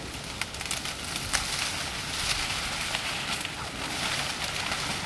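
Dry saw-palmetto fronds and grass rustling and crackling underfoot, a hiss of brush noise that grows louder about a second in, with scattered sharp snaps of dry stems.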